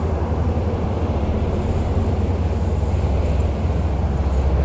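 Wind buffeting the microphone: a steady low rumble with a rapidly fluttering level.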